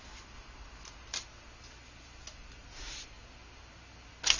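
Handling noise from a trading card in a clear plastic sleeve: a few soft plastic rustles and clicks as the card is turned over, with a louder rustle near the end, over a faint steady low hum.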